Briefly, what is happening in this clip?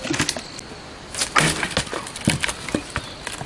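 Freshly split firewood cracking and knocking as it is chopped and pried off a log.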